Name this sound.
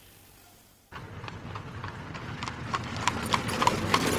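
horse hooves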